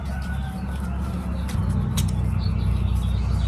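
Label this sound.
lighter parts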